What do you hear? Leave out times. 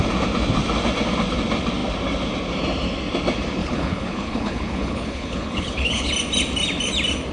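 Passenger train running along the track away from the platform, a steady low rumble that slowly fades.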